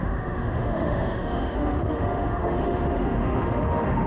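SEPTA Market–Frankford Line train approaching, its running rumble growing steadily louder. From about two seconds in, a thin whine slides down in pitch.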